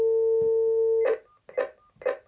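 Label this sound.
cordless phone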